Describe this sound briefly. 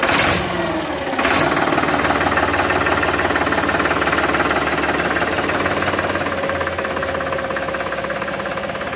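Powertrac Euro 50 tractor's three-cylinder diesel engine running steadily at idle.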